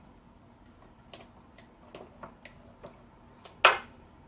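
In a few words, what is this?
cocktail shaker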